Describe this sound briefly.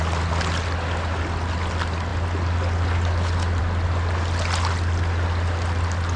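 Rush of a high, fast-flowing river, a steady even noise of moving water.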